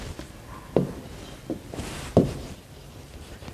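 A few soft, sharp taps of a pen on an interactive touchscreen whiteboard as an expression is written, three taps in about a second and a half, over quiet room tone.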